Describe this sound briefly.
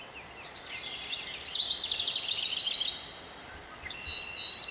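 Songbirds singing.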